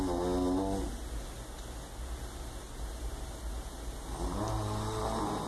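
A man snoring in his sleep: two long pitched snores, one at the start and one about four seconds in, over a low steady rumble.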